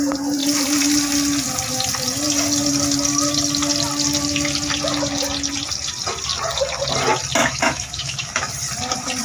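Chopped onion, garlic, green chillies and mustard seed dropped into hot oil in an iron kadai, the oil sizzling steadily from just after the start as the tadka fries. A few sharp clacks of a metal spoon against the pan come about two-thirds of the way in, over a steady low hum.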